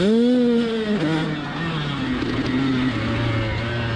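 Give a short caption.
KTM SX 125 single-cylinder two-stroke motocross engine, heard from on board, revving hard and dropping off again and again as the rider works the throttle through the lap.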